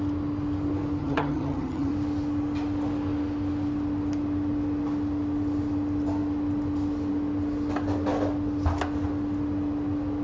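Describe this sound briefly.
Steady, loud machine hum from commercial kitchen equipment, one constant low tone over a rumble.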